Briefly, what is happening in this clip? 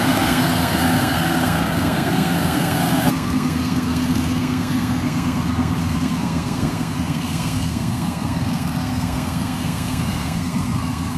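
Yanmar 850 combine harvester's diesel engine running steadily under load while cutting rice in boggy ground.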